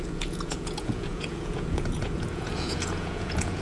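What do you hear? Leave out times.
Close-miked chewing of soft, saucy seafood in thick Alfredo sauce: a string of short wet mouth clicks and smacks over a steady low hum.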